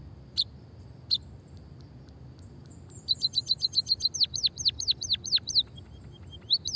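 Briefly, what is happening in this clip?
White-headed munia singing.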